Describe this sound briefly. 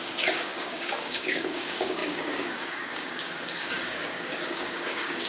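Hands squishing rice with curry on plates, with chewing and lip smacks: a run of quiet, irregular wet clicks and squelches.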